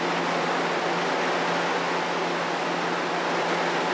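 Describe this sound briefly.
Rebuilt Jenny exhaust fan running steadily: a loud, even rush of air from the blades over a steady low hum from its electric motor.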